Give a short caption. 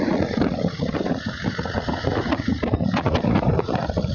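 Wind rushing over the microphone of a moving motorcycle, mixed with engine and road noise: a steady, loud rushing with brief dips.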